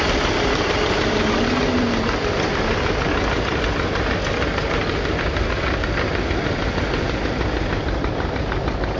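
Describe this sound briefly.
Diesel tractor engine running steadily under a dense mechanical clatter.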